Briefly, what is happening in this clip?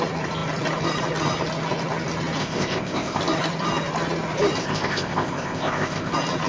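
Running water splashing steadily, with a steady low hum underneath.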